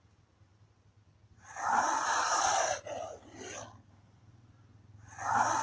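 Komodo dragon hissing: two long, loud breathy hisses a few seconds apart, the first followed by two short puffs of breath.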